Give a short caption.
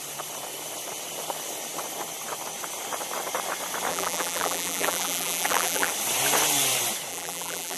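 Small hired motorbike engine running under way, with wind noise over the microphone and scattered clicks and knocks.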